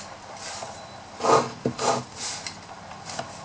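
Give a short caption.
Metal-tipped scoring stylus drawn along a ruler across cardstock, scoring diagonal fold lines: about seven short scratchy strokes with pauses between them.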